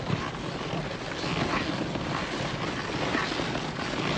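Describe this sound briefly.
Dog sled running along a snowy trail: a steady scraping hiss of the runners on packed snow, with constant fine rattling and clatter from the sled.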